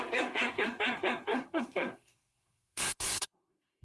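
A person laughing in a run of even, quickly repeated pulses for about two seconds. About three seconds in come two short bursts of hissing static, then a brief low thump near the end.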